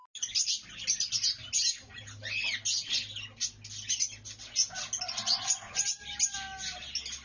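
A flock of caged budgerigars and lovebirds chattering, with many quick high chirps and squawks overlapping and a longer held call a little past the middle.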